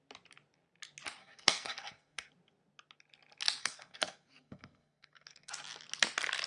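Scissors snipping through a stiff clear plastic blister pack, giving sharp clicks and crackles in three spells with pauses between, the plastic crinkling as it is cut.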